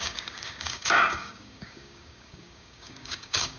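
Chef's knife slicing down through a raw cauliflower head on a wooden cutting board, cutting it into thick steaks. It makes a string of short crisp crunches, with the loudest and sharpest about a second in and a few more near the end.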